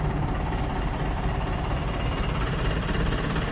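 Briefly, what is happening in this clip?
Steady road traffic noise.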